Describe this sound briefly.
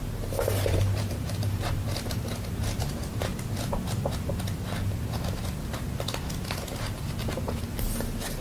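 Pages of a paperback manga volume being flipped by hand: a run of small, soft paper flicks and rustles.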